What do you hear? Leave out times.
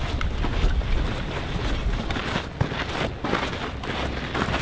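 Footsteps of a column of people walking on gravelly sand.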